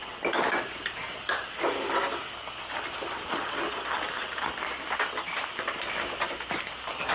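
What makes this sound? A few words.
wooden knocks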